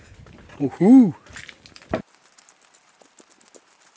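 A man's short wordless vocal sound about a second in, rising then falling in pitch, then a single sharp click. Faint footsteps and crackles on the trail fill the rest.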